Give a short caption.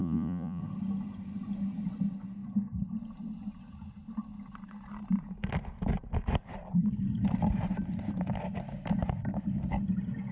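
Scuba regulator breathing underwater.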